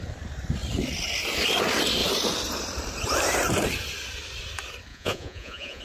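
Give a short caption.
Arrma Senton RC truck driving over rough ground with its differential clicky and damaged, its tyres and drivetrain whirring.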